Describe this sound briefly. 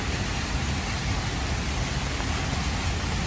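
Steady road traffic on wet roads: a low engine rumble under an even hiss of tyres on wet tarmac.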